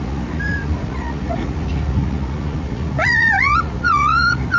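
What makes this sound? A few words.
puppy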